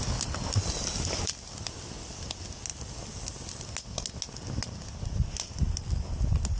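Twig fire crackling faintly in a folding stainless-steel box stove, with scattered sharp pops. The loudest pops come about one and a half seconds in and about four seconds in.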